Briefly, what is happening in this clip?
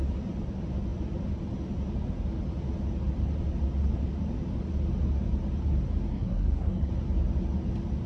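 Steady rumble of a GO Transit commuter train in motion between stations, heard from inside the passenger coach.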